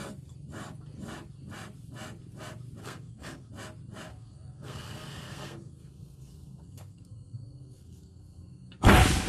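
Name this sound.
bamboo cannon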